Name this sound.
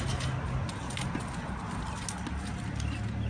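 goat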